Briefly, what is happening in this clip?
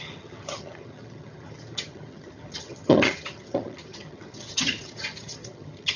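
Eating sounds of bibim-myeon (spicy cold noodles) and pork belly: wet chewing and lip smacks.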